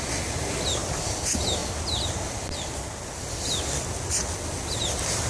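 Small birds chirping faintly, short falling chirps about once a second, over a low outdoor rumble. A single sharp click about two seconds in is the loudest sound, with a couple of soft rustles in the grass around it.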